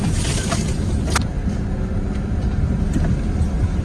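Inside a pickup truck's cab crawling slowly over a rough, rocky trail: a steady low engine and drivetrain rumble, with a few sharp knocks or rattles, one about one and a half seconds in.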